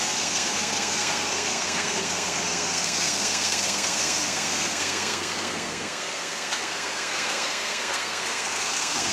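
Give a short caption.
Loader-backhoe engine running steadily, driving a hydraulic concrete pump attachment that is pushing concrete out of its delivery pipe.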